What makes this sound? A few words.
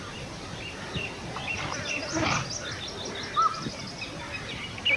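bird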